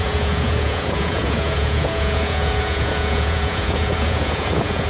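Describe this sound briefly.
Fire engine's diesel engine running steadily: a low drone with a steady whine above it, and a few scattered clicks and knocks.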